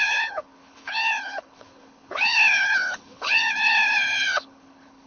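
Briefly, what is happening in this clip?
Domestic cat meowing repeatedly: about eight meows, some short and some long and drawn out, with a faint steady hum beneath.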